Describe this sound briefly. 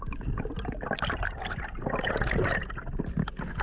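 Water gurgling and churning around an underwater camera as a skin diver swims, under a steady low rumble, with several louder irregular surges of bubbling noise.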